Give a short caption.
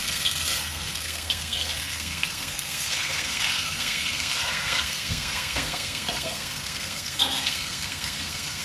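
Glass noodles and vegetables sizzling steadily in a hot wok while being stir-fried.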